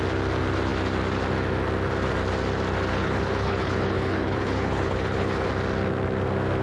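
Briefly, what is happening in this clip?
Paramotor engine and propeller running steadily in flight.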